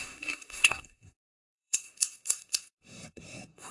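Paper and cardboard rustling and scraping, with a quick run of four sharp snipping clicks about two seconds in.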